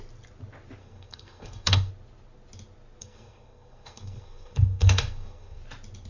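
Computer mouse clicks and keyboard keystrokes at a desk: scattered light clicks, with two louder knocks about one and a half seconds in and about four and a half seconds in.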